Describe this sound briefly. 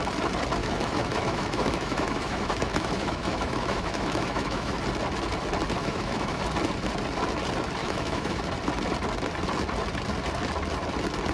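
Steady rain falling on a car window, an even hiss dotted with many small drop ticks.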